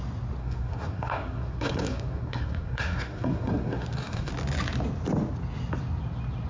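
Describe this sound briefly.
Metal tire spoons clicking and scraping against a spoked dirt-bike wheel rim and the knobby rubber tire as the last section of the bead is levered on, with several sharp clicks and rubbery scrapes over a low steady hum.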